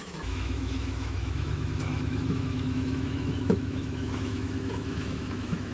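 A steady low motor hum starts suddenly about half a second in and runs on. A single knock about three and a half seconds in, as a wooden hive box is set down on the hive.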